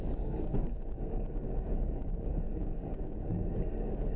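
Steady engine and tyre noise of a car driving on a road, heard from inside the cabin through a dashcam microphone. It cuts off suddenly near the end.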